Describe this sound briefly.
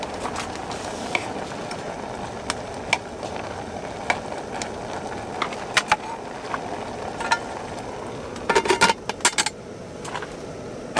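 Chopsticks clinking and scraping against an aluminium military mess tin as ramen noodles are stirred, in many short sharp clicks over a steady hiss.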